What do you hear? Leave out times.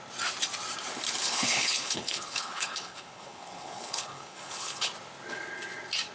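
Hard plastic model-kit fuselage halves being handled and pressed together.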